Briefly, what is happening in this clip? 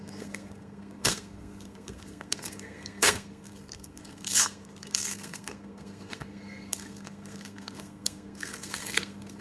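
A Pokémon trading card booster pack being torn open by hand.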